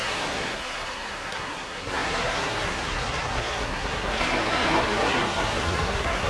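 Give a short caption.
Small sea waves washing in around the shallows.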